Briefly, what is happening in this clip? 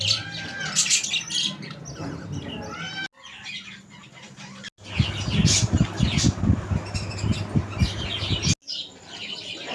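Budgerigar chicks begging for food with squeaky, arching chirps repeated in quick runs as the hen feeds them.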